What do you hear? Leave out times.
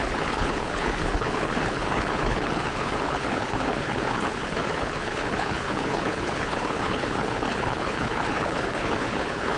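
Heavy rain falling steadily, an even, unbroken hiss of drops.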